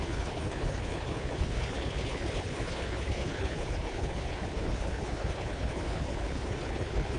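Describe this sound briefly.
Steady rushing of river water pouring over a low weir and running through the rapids below it.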